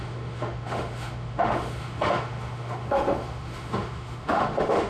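Several short knocks and clatters in a kitchen over a steady low hum, the loudest two close together near the end.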